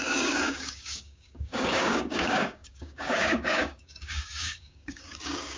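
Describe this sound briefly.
Plywood sign being hand-sanded with a sanding pad in back-and-forth strokes, with short pauses between them.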